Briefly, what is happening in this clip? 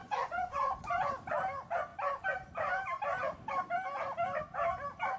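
A pack of beagles baying on a rabbit's track, many voices overlapping in constant cry.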